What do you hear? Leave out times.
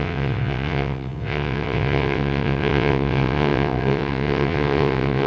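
A freight train passing a grade crossing.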